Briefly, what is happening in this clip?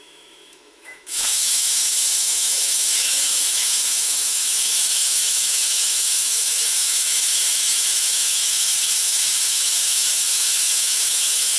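CNC plasma cutter's arc cutting through metal pipe.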